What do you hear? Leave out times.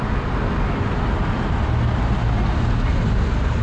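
City street traffic.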